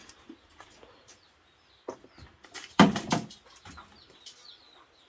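A chicken clucking, with one short louder burst of clucks a little past halfway, over faint small-bird chirps.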